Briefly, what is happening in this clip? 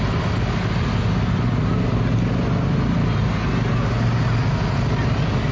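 Steady street traffic: motor scooters and cars passing with a continuous low engine drone and tyre noise.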